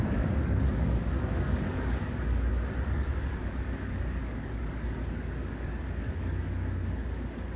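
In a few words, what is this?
urban ambience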